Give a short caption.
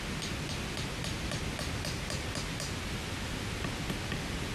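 Steady rushing noise throughout.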